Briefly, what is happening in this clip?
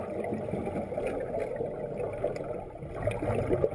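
Underwater gurgling and rumbling of bubbles around a diver's helmet.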